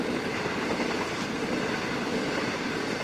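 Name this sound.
diesel train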